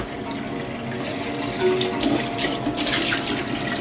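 Kitchen tap running into the sink while a bowl is rinsed by hand, with a couple of short, sharper sounds about two and three seconds in.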